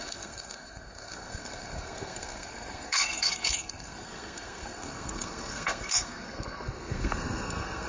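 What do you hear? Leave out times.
Omelet sizzling in a cast iron skillet over a lit Svea 123 white-gas stove, with a steady hiss throughout.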